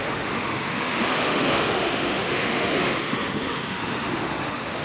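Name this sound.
ocean waves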